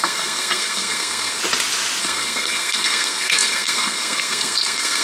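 Light rain: scattered drops ticking and pattering at irregular intervals, with one louder tick about three and a half seconds in.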